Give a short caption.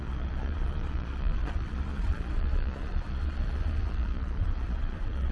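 City street ambience dominated by a steady low rumble of wind buffeting the microphone, with a faint hum of distant traffic beneath it.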